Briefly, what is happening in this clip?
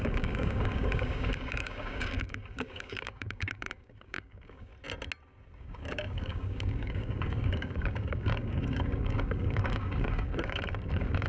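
Wind buffeting a handlebar-mounted camera's microphone, mixed with the rattle and clicking of a bicycle running over a rough dirt trail.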